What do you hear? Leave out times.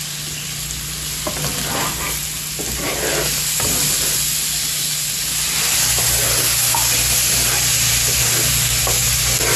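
Ground pork frying on the griddle of a wood-fired stove, sizzling steadily while a utensil stirs it with scattered scraping clicks.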